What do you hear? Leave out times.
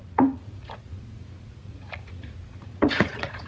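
A person drinking from a large plastic water bottle: soft swallowing clicks and small bottle noises.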